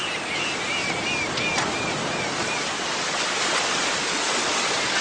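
Sea surf washing steadily against a rocky shore. A faint series of short high chirps repeats through the first couple of seconds.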